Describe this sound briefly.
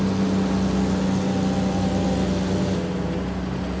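Steady engine hum and road noise inside a moving car's cabin as it drives at moderate speed.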